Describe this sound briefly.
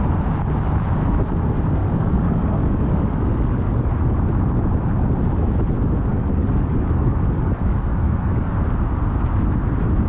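Car driving on a city road: steady tyre and wind noise with a low rumble.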